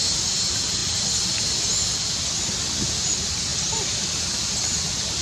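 Outdoor background ambience: a steady hiss with faint, high-pitched chirps repeating every half second or so.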